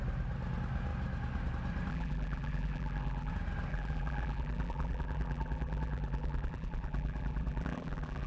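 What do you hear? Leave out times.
2007 Yamaha V-Star 1300 Tour's fuel-injected, liquid-cooled 1300cc V-twin running through its stock exhaust at idle, a steady, healthy-sounding engine.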